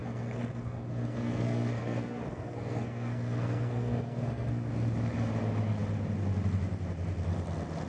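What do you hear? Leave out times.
Avro Lancaster's four Merlin V12 piston engines running at low power on the ground, a steady deep drone of engines and turning propellers.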